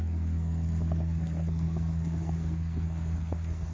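A steady low hum of a few fixed low tones, under a faint crackling, rushing noise.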